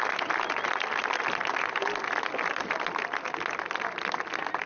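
Audience applauding, with many sharp individual hand claps close by.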